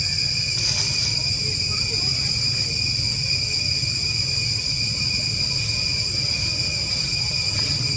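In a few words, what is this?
insects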